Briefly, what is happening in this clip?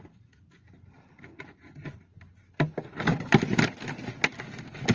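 Handling noise.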